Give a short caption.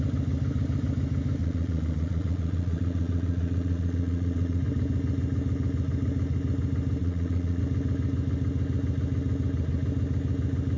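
2008 Kawasaki Vulcan 900 Classic's V-twin idling steadily on a DanMoto Highwayman 2-into-1 full exhaust, the engine warmed up.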